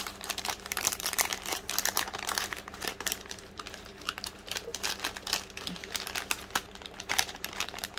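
Thin plastic pouch crinkling and crackling in the hands, with many irregular small crackles as a charm is wiggled out of it.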